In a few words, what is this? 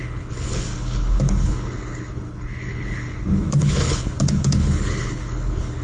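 computer keyboard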